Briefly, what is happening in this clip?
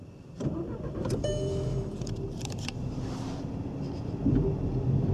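Skoda Octavia II's 1.4 TSI turbocharged petrol four-cylinder, heard from the driver's seat.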